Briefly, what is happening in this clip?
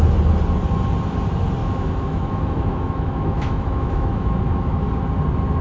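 Route bus engine and road noise heard from inside the cabin while driving.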